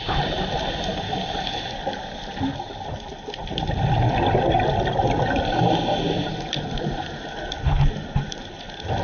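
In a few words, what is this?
bubbles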